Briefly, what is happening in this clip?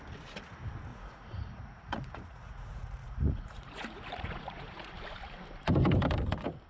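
Water sloshing and splashing around an aluminium-framed canoe on a fast, flood-high river, with irregular knocks and splashes throughout.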